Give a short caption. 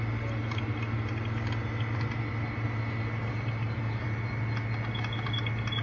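Steady low hum with a thin high tone over it, with scattered light clicks and taps as a smartphone's small parts are handled and pressed into place.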